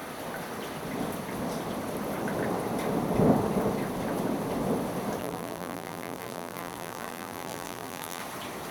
Soundscapes > Nature
Christmas Eve Thunderstorm
A truly magnificent thunderstorm descended upon our town on Christmas Eve last year; here is a small fragment of it.
field-recording, rain, thunderstorm